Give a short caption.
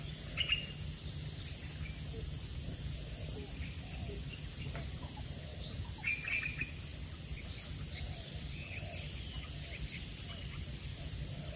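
Forest night-insect chorus: a steady, high-pitched, pulsing drone.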